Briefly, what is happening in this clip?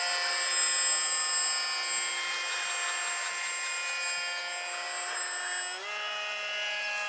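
Electric motor and propeller of an RCPowers F-22 foam model jet in flight, giving a steady whine.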